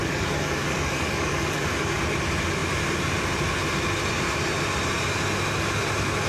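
Steady noise of Boeing 737 jet engines heard on the flight deck during engine start, with a low hum underneath: one engine is running at idle while the other is still spooling up in its start.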